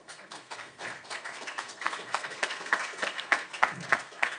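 An audience applauding, many hand claps overlapping, swelling over the first second and then holding steady.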